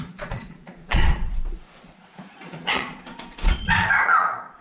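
Pet toy poodle barking several short times, most in the second half, greeting someone at the front door. About a second in comes the loud clunk of the glass-panelled front door being opened.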